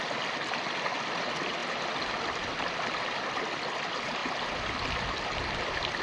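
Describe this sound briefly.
River water running over rocks: a steady rushing and trickling.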